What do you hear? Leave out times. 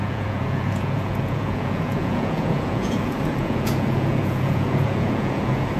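Guangri machine-room-less elevator car riding up with a steady low hum.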